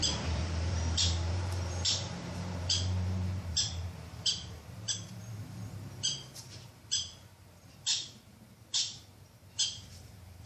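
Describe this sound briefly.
Recorded husky puppy squeals played through a smartphone speaker.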